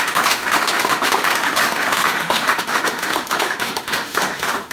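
A small group of people clapping and applauding, many overlapping hand claps, easing off slightly near the end.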